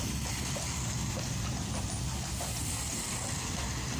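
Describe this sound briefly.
A carriage horse's hooves clip-clopping steadily on a wet road, over a low rumble of wind on the microphone.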